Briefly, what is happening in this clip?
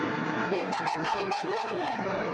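A woman's voice through a microphone and loudspeaker, speaking continuously, over the steady hum of a portable petrol generator.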